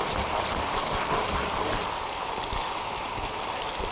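Sauce bubbling in a pan on the hob as it thickens, stirred with a spoon, with a steady hiss and a few faint scrapes.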